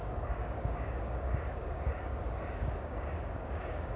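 A bird calling several times in a row, short calls about every half second, over a steady low background rumble, with a brief click near the start.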